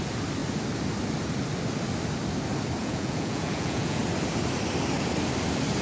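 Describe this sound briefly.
Rough sea surf breaking continuously, heard as a steady, even rushing noise.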